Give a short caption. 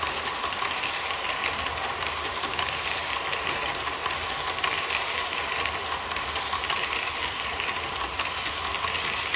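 Model electric train, a Piko BR 110 locomotive pulling a rake of passenger coaches, running past on layout track: a steady running hum with fine clicking of wheels over the rails.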